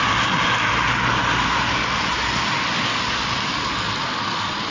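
A road vehicle driving away, its engine and tyre noise slowly fading.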